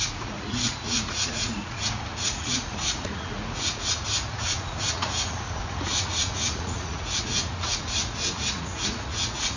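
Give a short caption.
Carolina wrens squawking.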